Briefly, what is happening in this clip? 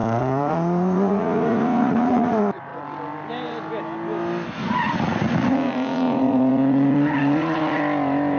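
Club rally cars driving a stage one after another, engines revving hard and falling away again and again through gear changes and lifts, with tyres skidding and squealing in the turns.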